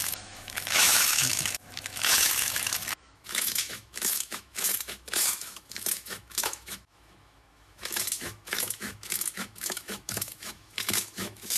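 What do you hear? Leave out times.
Hands squeezing and kneading slime, giving dense runs of crackles, pops and squelches.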